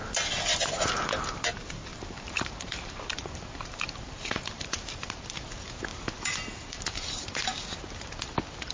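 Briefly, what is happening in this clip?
Campfire burning down to coals, crackling with irregular sharp pops.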